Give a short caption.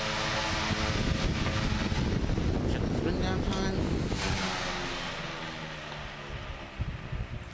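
A 1940s A.C. Gilbert Polar Cub 12-inch oscillating fan running with a steady electrical buzz, which comes from frayed wiring and worn solder connections.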